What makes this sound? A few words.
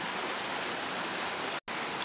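stream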